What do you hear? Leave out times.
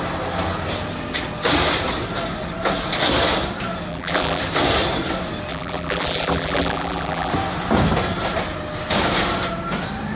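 Automated side-loader garbage truck with a natural-gas engine running slowly.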